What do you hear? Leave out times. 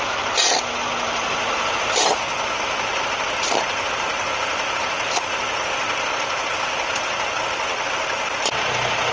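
Semi-truck diesel engines idling, in several short cuts.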